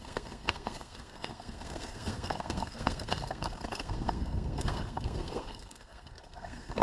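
Enduro mountain bike rattling down a rocky trail: tyres crunching over stones and dirt with frequent knocks and clatter from the bike, a low rumble swelling in the middle, and a sharp loud knock near the end.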